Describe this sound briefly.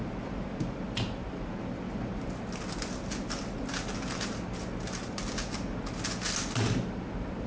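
A Moyu Weilong WR M 2021 3x3 speedcube being turned very fast.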